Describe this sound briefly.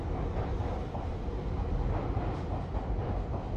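Nankai 6000 series electric train pulling out of the platform, its wheels clacking over the track as the cars run past.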